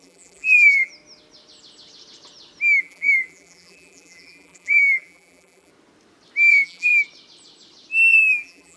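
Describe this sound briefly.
Male Eurasian bullfinch singing.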